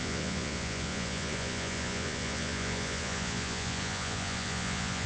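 Steady room background: an even hiss with a low mechanical hum under it.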